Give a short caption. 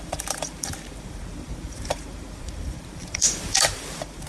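Clear blue slime being pressed and squeezed in the hands, giving scattered sticky clicks and small pops.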